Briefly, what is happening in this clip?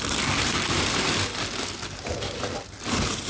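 Clear plastic packaging wrap crinkling and rustling as it is pulled off a parcel by hand, with a couple of sharper snaps.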